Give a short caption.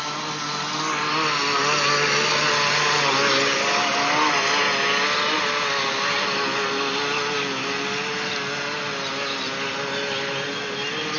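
Hobbyking Princess RC speedboat's electric motor whining as the boat runs across the water, its pitch wavering.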